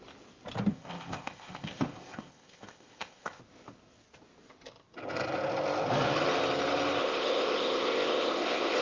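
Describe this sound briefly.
A few clicks and knocks as the blender jar is fitted onto a Kenwood Cooking Chef kitchen machine.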